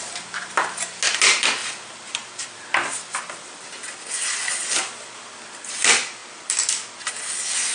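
Small scattered clicks and taps of a toothpick and fingers working masking tape loose on a model ship's flight deck, with soft rustling as the tape peels away. The loudest is a single sharp tap about five and a half seconds in.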